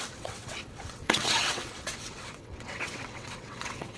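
Plastic shopping bag and ribbon packaging rustling and crinkling as they are handled, with scattered small clicks and one louder rustle about a second in.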